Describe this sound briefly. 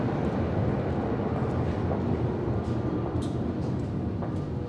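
Berlin U-Bahn underground train pulling into a station and coming to a stop at the platform: a steady low rumble.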